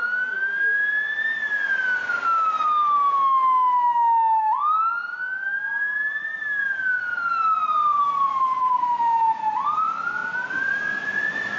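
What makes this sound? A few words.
siren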